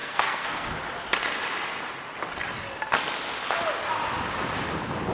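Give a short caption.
Ice skate blades scraping and carving on rink ice, with wind rushing over the microphone of a skating player, broken by several sharp knocks.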